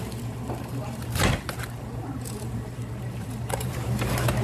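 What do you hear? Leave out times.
Kitchen work at a fried-chicken fryer stall.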